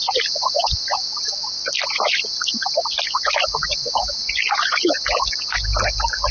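Small waves lapping and slapping against a plastic kayak hull, a string of irregular little plops and splashes, over a steady high hiss. A low rumble comes in about five seconds in.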